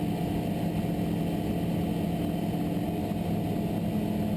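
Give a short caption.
Aeroprakt A22LS light aircraft's Rotax 912 flat-four engine and propeller running steadily through lift-off and the climb, heard from inside the cockpit.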